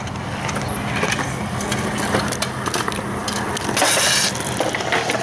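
Skateboards rolling and clacking on concrete, with many short knocks over a steady low hum and a louder rushing noise about four seconds in.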